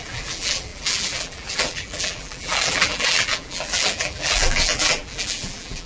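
Small scissors snipping through paper, a quiet run of irregular snips with the paper rustling as it is turned.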